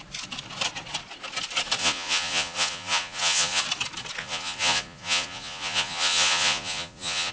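Hand-held tubing cutter turned around the copper shell of a capillary-tube strainer, cutting it open: faint, quick, irregular ticks and scrapes from the cutting wheel on the copper.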